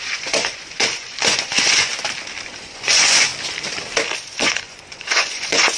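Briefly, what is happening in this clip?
Machete hacking into the soft, fibrous trunk of a banana plant.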